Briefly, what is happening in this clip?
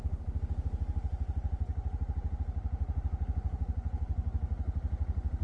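Auto-rickshaw engine running steadily under way, heard from inside the moving three-wheeler as a rapid, even pulsing.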